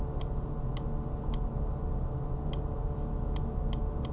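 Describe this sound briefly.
Computer mouse clicking: a quick double click.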